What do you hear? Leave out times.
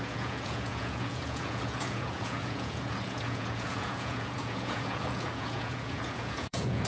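Chicken karaage deep-frying: hot oil sizzling and bubbling steadily in the fryer, over a low steady hum.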